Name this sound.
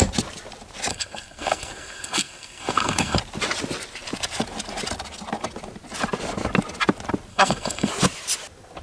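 blower motor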